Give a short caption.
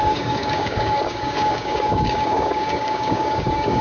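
Outdoor ambience: an irregular low rumble, typical of wind buffeting the microphone, with a steady high-pitched tone running underneath throughout.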